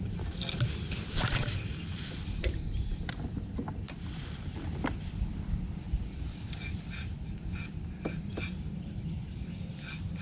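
Insects droning steadily on two even high pitches, with a low rumble underneath and a few sharp knocks, the loudest about one and a half seconds in.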